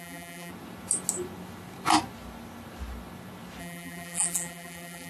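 Computer mouse button clicks: a quick press-and-release pair about half a second in, a single louder click a second later, and another pair near the end.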